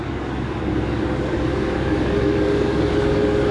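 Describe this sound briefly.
An SA136 diesel multiple unit pulls into the platform and slows almost to a stop.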